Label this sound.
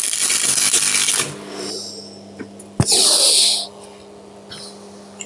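welding arc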